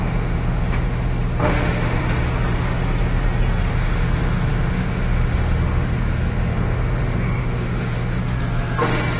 內埤路, Su'ao Township - walking on the Road
walking on the Road, Traffic Sound